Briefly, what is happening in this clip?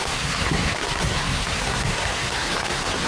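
Rain falling, with many irregular drops ticking on hard surfaces over a steady hiss.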